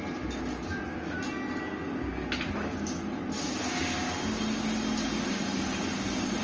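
Steady rumble and hum of a glassblowing studio's gas-fired furnace and reheating-furnace burners. A loud hiss comes in about halfway through and cuts off near the end.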